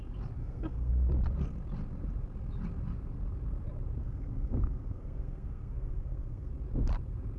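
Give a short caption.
Cabin noise of a Maruti Suzuki WagonR being driven: a steady low road-and-engine rumble, with a few heavier thumps and sharp knocks as the car goes over bumps.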